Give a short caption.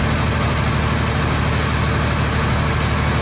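Hydraulic car-scrap baler with grab crane running: a steady mechanical drone from its power unit and hydraulic pump, with a strong low hum.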